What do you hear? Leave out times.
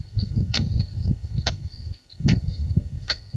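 Hand hoe chopping and scraping in loose, clumpy tilled soil, giving dull irregular thuds.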